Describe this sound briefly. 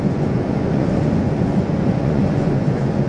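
2007 Siemens MBTA Blue Line subway car, heard from inside, running on the rails with a steady rumble of wheels on track.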